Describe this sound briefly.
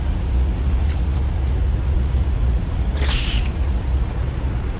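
Diesel engine idling steadily: an even low rumble.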